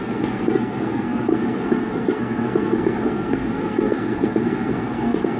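Fireworks popping and banging at an irregular pace, several reports a second, over a steady rumble of background noise. It is heard through a television's speaker, so the bangs are thin and boomy.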